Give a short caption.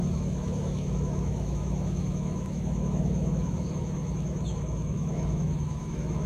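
Steady low outdoor rumble with a thin, steady high-pitched whine above it. The slow pour into the glass makes no distinct sound.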